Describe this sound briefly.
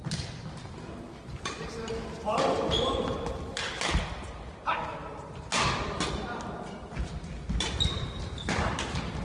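Badminton rally.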